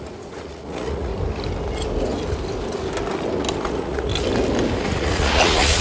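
Front of an advancing 'a'a lava flow on Etna: its cooling crust cracking and crumbling with scattered glassy clicks over a steady low rumble. Near the end a louder surge of breaking and tumbling comes as the front splits open.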